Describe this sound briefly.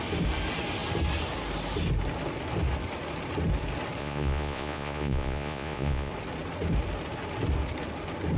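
Rain on a parked car.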